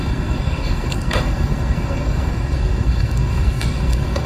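A screwdriver and hands working the terminal screws of a nine-terminal forward/reverse motor switch: a couple of sharp clicks, about a second in and near the end, over a steady low background rumble.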